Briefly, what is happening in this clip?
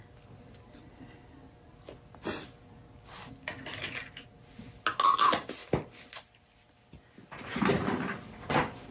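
Off-camera handling sounds at a paint-pouring bench.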